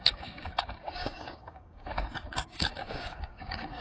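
Irregular sharp clicks, knocks and short scrapes of handling as things are moved about and set down, several a second with brief gaps.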